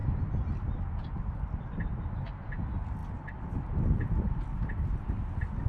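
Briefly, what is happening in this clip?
Low, fluctuating rumble like wind on the microphone.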